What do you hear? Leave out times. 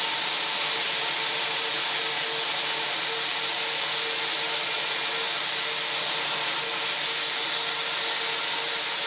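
Parked Airbus A320 jet airliner's turbines running steadily.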